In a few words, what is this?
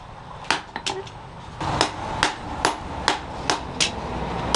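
hammer on anvil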